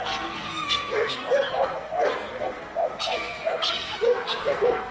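Dog barking and yipping repeatedly, about two short barks a second, with high whining in between.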